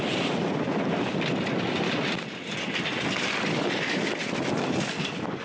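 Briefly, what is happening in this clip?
Wind buffeting the microphone on a sailboat under way, with water rushing past the hull.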